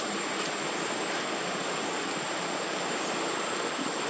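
Steady outdoor background hiss with a thin, high, constant whine on top and a few faint ticks.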